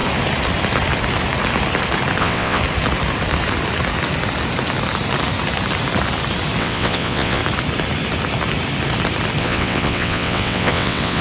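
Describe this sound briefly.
Steady rain falling, a dense patter of many small drops over a continuous hiss.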